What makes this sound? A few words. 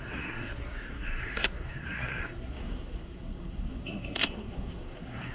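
camera shutter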